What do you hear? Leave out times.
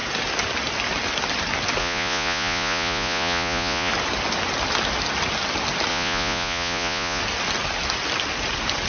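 Steady rain falling in a redwood forest, a faint even hiss dotted with many small drop ticks.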